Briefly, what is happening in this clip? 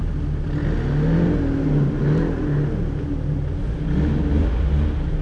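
Daihatsu Feroza 4x4 engine running at low speed on a rough dirt trail, heard from inside the cab, its note rising and falling with the throttle. A few short knocks and rattles come as the vehicle jolts over the ruts.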